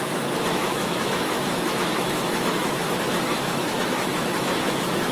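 Steady whirring machine noise from a powered-up Heidelberg Quickmaster DI printing press, even and unchanging with no distinct knocks or rhythm.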